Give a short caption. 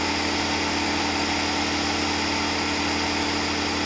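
Chainsaw engine running at a steady high pitch, held without letting up for the whole stretch.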